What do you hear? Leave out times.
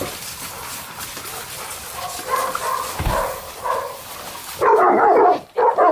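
Dogs wading and splashing in plastic kiddie pools, water sloshing and paws moving about.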